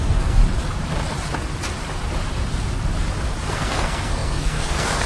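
Wind buffeting the microphone over the rush of water along a sailing catamaran's hulls: a steady, noisy wash with a strong low rumble.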